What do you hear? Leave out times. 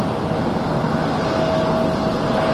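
Four-engine Boeing 747 freighter taxiing: a steady jet-engine hum with a faint whining tone that comes and goes.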